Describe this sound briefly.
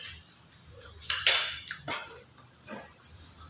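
Metal spoons and forks clinking and scraping against ceramic bowls while eating, in short irregular taps with a bright ringing edge.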